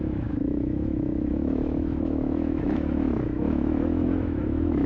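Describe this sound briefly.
Motorcycle engine running at fairly steady revs while riding along, with occasional clatter.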